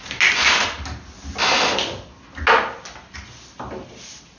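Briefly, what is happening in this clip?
Long thin wooden rolling pin (oklava) working yufka dough on a glass tabletop.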